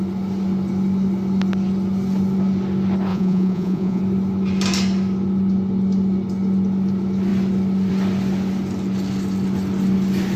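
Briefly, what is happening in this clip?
Hydraulic bench water pump running steadily, a loud even hum, as it feeds water to a Hele-Shaw apparatus.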